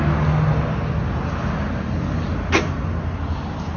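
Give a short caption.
A motor running steadily as a low hum under a rushing noise.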